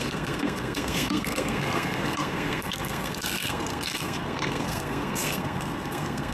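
A man biting and chewing fried chicken, with irregular crisp clicks and wet mouth smacks. The sharpest is about a second in.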